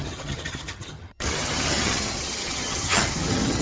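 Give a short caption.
Steady rushing noise of a carpet extraction machine and wand.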